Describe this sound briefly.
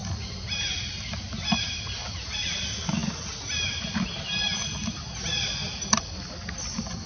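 Forest ambience: a steady high-pitched insect drone.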